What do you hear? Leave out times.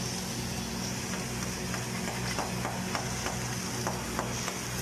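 Steady low hum of running welding machinery.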